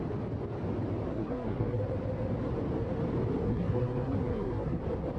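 Steady wind and heavy-sea noise of a storm at sea, with a constant mid-pitched drone under it.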